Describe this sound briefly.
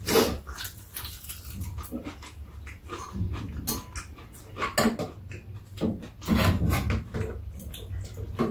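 Eating at a table: metal chopsticks and spoons clicking and scraping against ceramic bowls in irregular taps, with slurping and chewing of noodles and soup.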